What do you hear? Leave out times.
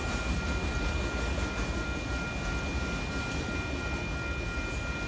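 Autorack freight cars rolling past a grade crossing: a steady, loud rumble of steel wheels on the rails. Above it runs a steady high ringing, fitting the crossing's warning bell.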